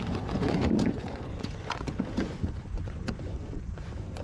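Fishing tackle being handled: a Plano 3600 StowAway plastic tackle box and a soft tackle bag rustling and knocking, with a louder muffled rustle about a second in and scattered small clicks after.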